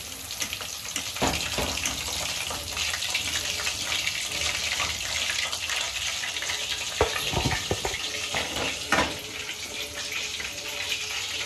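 Chicken kabab pieces deep-frying in hot oil: a steady sizzle, broken by a few sharp clicks or knocks, the loudest about six and a half and eight and a half seconds in.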